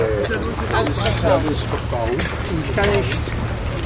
monheim, rheindeich, sonntagsspaziergänger
konversationen flanierender sonntagsspaziergänger
project: :resonanzen - neanderland soundmap nrw: social ambiences/ listen to the people - in & outdoor nearfield recordings